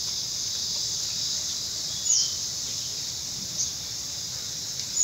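Steady high-pitched drone of insects, with three short falling bird chirps spread through it.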